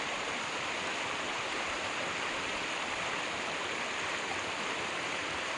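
Steady rushing of a mountain stream, an even, unbroken noise with no distinct events.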